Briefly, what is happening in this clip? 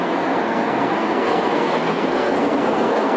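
Heavy city street traffic.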